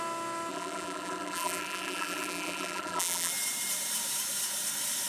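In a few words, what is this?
woodworking machines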